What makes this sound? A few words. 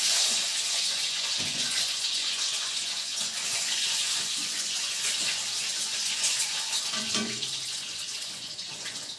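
frying oil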